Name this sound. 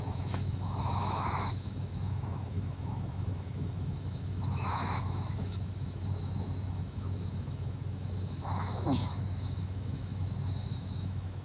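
cricket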